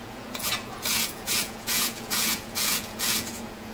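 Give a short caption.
Peeled raw beetroot being grated by hand.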